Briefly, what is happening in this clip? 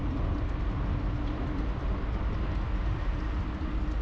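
Wind buffeting the microphone of a camera on a moving bicycle.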